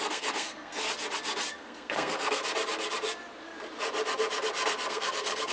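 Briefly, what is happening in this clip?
Hand sanding with a sanding sponge on the primed and filled rear wheel-arch lip of a 2005 Ford Escape during rust repair: quick scratchy back-and-forth strokes in runs, broken by short pauses.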